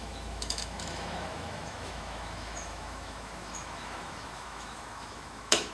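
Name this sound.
boiling pot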